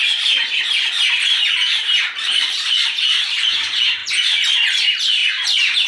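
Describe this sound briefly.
A flock of birds chattering and squawking densely and without pause.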